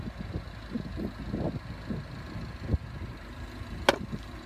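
Fuel filler door of a 2015 MINI Cooper S Countryman pushed shut by hand, closing with a single sharp click about four seconds in, over a steady low rumble.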